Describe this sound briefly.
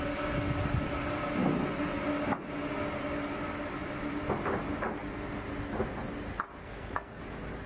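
TRF SKR 2 twin-saw edging machine running and ripping boards, a loud steady saw noise with a few held tones. Several knocks come from boards being handled on the steel table.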